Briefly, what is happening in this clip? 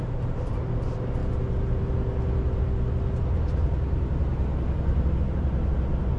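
Volvo FH 500's 13-litre six-cylinder diesel engine running on the road, heard from inside the cab with steady tyre and road noise. The engine note shifts a few times along the way.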